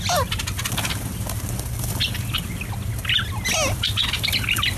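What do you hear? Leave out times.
Birds chirping and calling in short, scattered notes, some sliding sharply downward in pitch, over a steady low hum.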